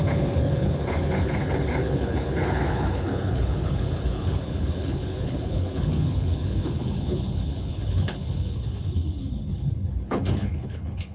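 Vario LF2R.E tram running on rails and slowing: the drive whine falls in pitch as the rolling rumble fades. A sharp clunk comes about ten seconds in, and the tram is quieter after it.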